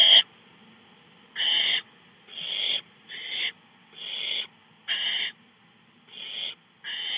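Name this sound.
barn owl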